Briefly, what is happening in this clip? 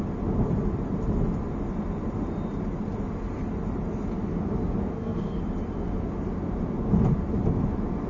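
Steady road and engine noise heard inside a moving car's cabin.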